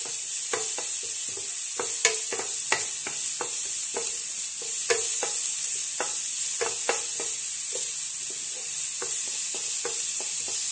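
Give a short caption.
Slotted wooden spatula stirring garlic and red onion in a nonstick frying pan, with many irregular knocks and scrapes against the pan over the steady sizzle of the oil.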